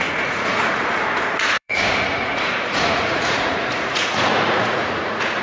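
Game noise on an indoor court: a ball thudding on the floor against a steady background of the hall. There is a sharp impact about one and a half seconds in, with a split-second dropout of the audio right after it, and a short, flat high tone sounds twice in the first half.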